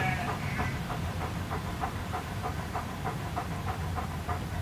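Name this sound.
sheep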